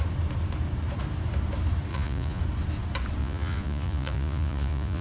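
Felt-tip pen writing on a sheet of paper: irregular small clicks and faint scratches as the pen tip meets and leaves the paper, over a low steady hum.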